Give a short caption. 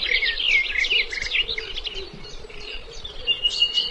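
Wild birds calling and chirping in forest: bursts of fast chirps again and again.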